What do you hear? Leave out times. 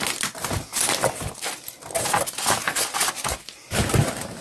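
Hands rummaging through packing peanuts in a cardboard shipping box: irregular rustling and crinkling in short spurts, with brief pauses between them.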